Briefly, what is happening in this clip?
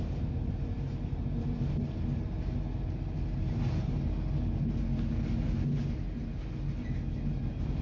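Steady road and engine noise heard from inside a moving vehicle: a loud low rumble with a hum that swells and fades, and a few short knocks from bumps in the road.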